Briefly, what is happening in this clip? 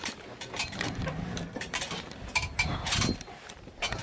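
Clinking of a backpack's metal zip pulls and knocking of gear as someone climbs a wooden ladder.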